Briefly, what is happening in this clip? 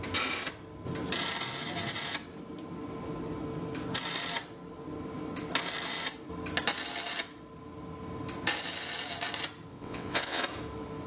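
Arc welder laying short tack welds.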